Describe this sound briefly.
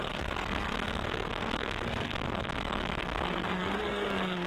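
TM KZ10C 125cc two-stroke shifter kart engine at racing speed, heard from on board the kart. It revs hard, its pitch climbing, holding and dropping back several times as the driver works through the corners, over steady wind and track noise.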